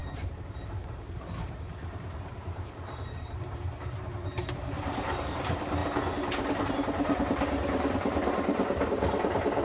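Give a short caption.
Amtrak Viewliner sleeping car on the move, heard from inside: the running train's steady low rumble.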